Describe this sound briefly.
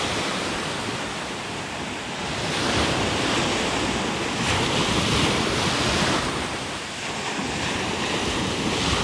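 Ocean surf breaking and washing up a sand beach.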